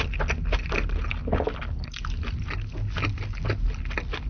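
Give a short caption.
Close-miked eating sounds: a handmade burger being bitten and chewed, with dense, irregular crunching and crackling throughout.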